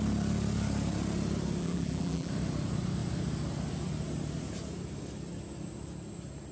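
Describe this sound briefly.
Engine of a passing motor vehicle.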